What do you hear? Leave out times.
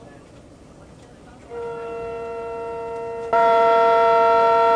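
Train horn sounding from on board the moving train.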